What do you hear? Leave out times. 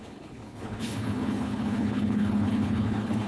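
Horizontal ribbon blender's drive motor running with a steady hum.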